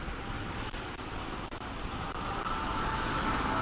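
Royal Enfield Classic 350's single-cylinder engine running at a steady highway cruise, mixed with a heavy, steady rush of wind and road noise on the bike-mounted microphone.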